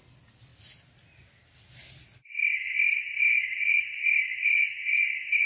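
Crickets chirping: a steady high trill that swells and fades about two to three times a second, starting suddenly about two and a half seconds in, after faint outdoor background.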